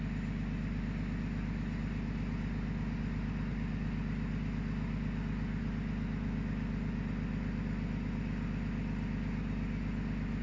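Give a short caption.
Steady, loud, engine-like drone of heavy machinery running at a gold leaching plant, with a deep hum.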